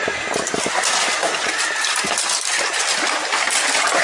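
Dry branches and twigs cracking and rustling in a quick, irregular run of snaps, as a person clambers and leans over a tangle of dead wood.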